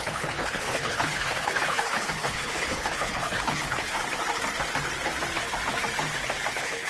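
Shallow rocky stream running steadily, with water pouring over the stones.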